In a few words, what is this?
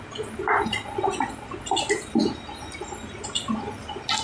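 kitten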